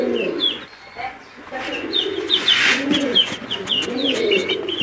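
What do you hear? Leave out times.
Doves cooing in a steady run of low, arched calls, with small cage birds chirping in short high notes over them.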